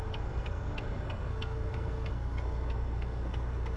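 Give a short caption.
Semi-truck driving at highway speed, heard from inside the cab: a steady deep engine and road drone.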